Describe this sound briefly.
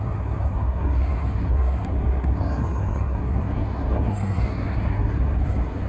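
Steady low rumble with small birds chirping now and then.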